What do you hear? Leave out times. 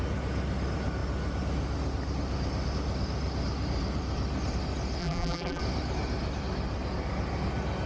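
Hitachi Intercity Express Train passing through the station: a steady rumble and rush of wheels on rail.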